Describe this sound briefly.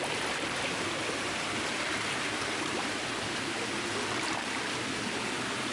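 A rocky stream rushing and splashing over boulders and small cascades, a steady rush of water.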